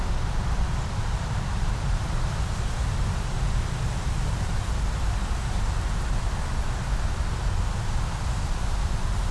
Moorlinse, Berlin Buch - near the pond, ambience
10:19 Moorlinse, Berlin Buch
Deutschland, 24 December